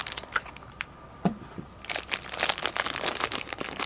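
Crinkly blue blind bags from a toy pet carrier being handled and squeezed in the hands: scattered crinkles and small clicks, sparse at first and denser from about one and a half seconds in.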